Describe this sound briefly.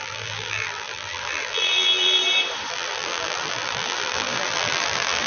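Traffic driving through floodwater on a road.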